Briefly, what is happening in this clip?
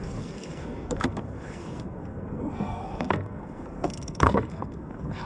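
Steady low wash of calm water around a jet ski, broken by a few sharp clicks and knocks from the spinning rod and reel as a hooked fish is fought.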